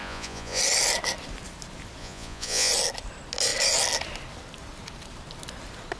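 Ferrocerium fire-starter rod scraped hard with a metal striker three times, each stroke a short rasp about half a second long, throwing sparks onto a bundle of wood shavings to light a fire.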